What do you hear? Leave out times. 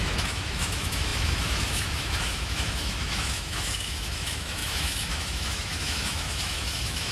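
Freight train of covered hopper wagons rolling past close by: a steady loud rumble with metallic rattling and clatter of the wheels over rail joints.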